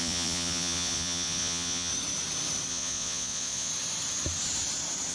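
Jet engine running, a loud steady rush of exhaust with a high turbine whine that climbs slowly in pitch as the engine spools up.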